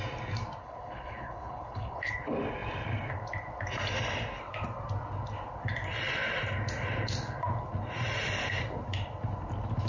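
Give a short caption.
Saline nasal rinse from a squeeze bottle into a nostril after nose surgery: a few faint breathy rushes of rinse and breath, with dripping into a basin and a few soft clicks.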